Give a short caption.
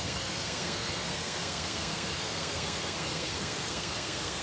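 Steady rushing water, a constant even hiss with no breaks or changes.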